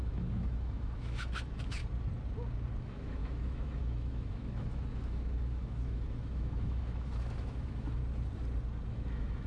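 Fishing boat's engine running with a steady low drone under wind and water noise. A quick run of four sharp clicks comes about one and a half seconds in.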